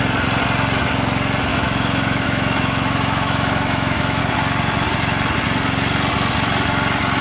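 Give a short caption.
Engine of a walk-behind two-wheel tractor (power tiller) running steadily as the machine is walked along.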